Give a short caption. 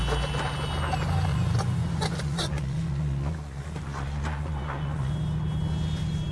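Car engine running steadily while driving, heard from inside the cabin as a low, even hum.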